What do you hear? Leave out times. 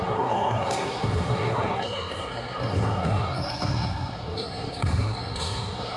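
Indoor volleyball play in a large gym hall: sharp hits of the ball and bounces on the hardwood floor, with players' shouted calls in bursts, all echoing in the hall.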